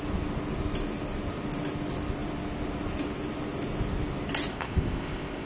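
A few scattered sharp clicks and light rustles of cloth and sewing tools being handled, the loudest about four and a half seconds in, over a faint steady hum.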